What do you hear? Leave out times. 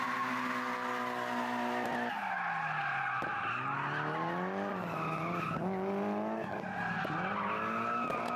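Mitsubishi Lancer Evolution IX's turbocharged four-cylinder engine revving up and down over and over as it drifts, with the tyres squealing and skidding.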